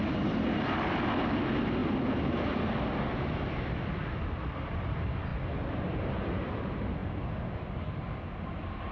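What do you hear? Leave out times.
Mitsubishi CRJ-900 regional jet departing: a loud, steady jet roar from its two rear-mounted GE CF34 turbofans.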